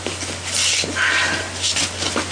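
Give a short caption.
Rustling and scattered light knocks of bags, straps and clothing as a person moves about loaded with a backpack and several bags, over a steady low hum.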